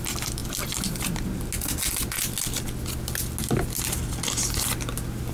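Foil wrapper of a Japanese Pokémon card booster pack crinkling and tearing as it is opened by hand, a run of sharp irregular crackles that is densest in the middle.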